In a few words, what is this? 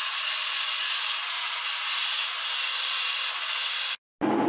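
belt grinder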